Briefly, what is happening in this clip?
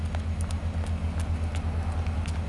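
Steady low hum of a vehicle engine idling, pulsing quickly and evenly, with occasional light clicks over it.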